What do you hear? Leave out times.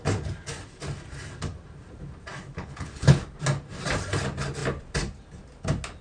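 Hand tools and screws clicking and clattering as fasteners are undone from a car bumper: scattered sharp clicks.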